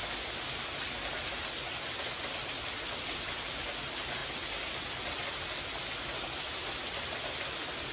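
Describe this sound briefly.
Heavy rain falling on a porch roof: a steady, even hiss with no breaks.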